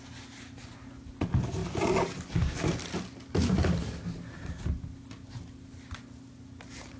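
Adidas Ultraboost sneakers handled and set down on a glass tabletop: a few soft knocks and rubbing sounds between about one and a half and four and a half seconds in, over a faint steady hum.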